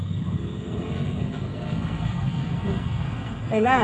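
A steady low engine rumble, like a motor vehicle running nearby. A few words of speech come near the end.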